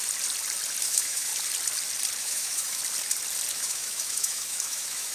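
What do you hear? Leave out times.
Steady hiss of running water, like a stream, with a few faint ticks.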